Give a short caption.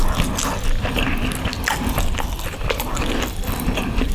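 Chewing and crunching of a fried pakoda coated in green chutney, with many irregular sharp crunches.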